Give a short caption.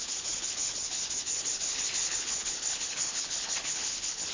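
Hand wet-sanding of a yellowed plastic headlight lens on a 2003 Subaru Forester with a purple number-three sanding pad from a Rain-X headlight restoration kit, sprayed with lubricant.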